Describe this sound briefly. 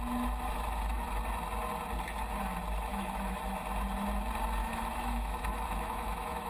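Chang Jiang 750 motorcycle's side-valve flat-twin engine running under way as it is ridden, its note rising and falling a little with the throttle. There is steady wind rumble on the microphone.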